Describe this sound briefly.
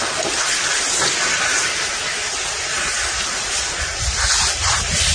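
Garden hose spray nozzle shooting a fine jet of water onto salmon fillets and the plywood tabletop.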